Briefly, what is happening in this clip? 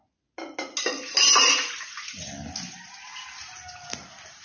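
A few light clinks.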